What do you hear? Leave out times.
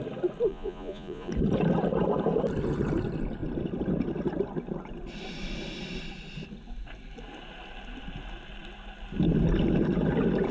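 Underwater scuba breathing through a regulator.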